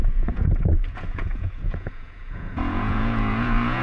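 Off-road trail motorcycle: a few knocks and scrapes as the bike is handled among branches, then about three seconds in the engine comes in suddenly and runs at steady revs.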